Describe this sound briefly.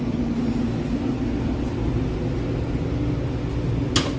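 Steady low hum of a CTrain light-rail car standing at a station platform.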